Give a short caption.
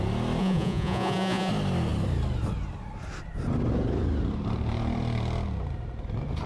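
Suzuki V-Strom adventure motorcycle's V-twin engine heard from the rider's seat, revving up and down again and again as the throttle is worked.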